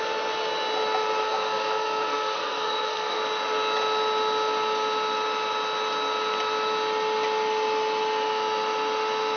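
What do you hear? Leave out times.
Vacuum cleaner running with a steady whine as its nozzle sucks up dust that a paintbrush is scrubbing off the back of a CRT television.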